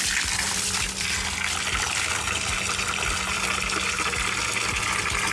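Water gushing steadily from a hose onto plants, a continuous rushing hiss.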